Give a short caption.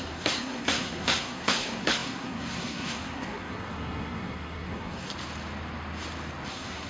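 Hatchet chopping into a green poplar branch: sharp strikes, first a few in loose groups.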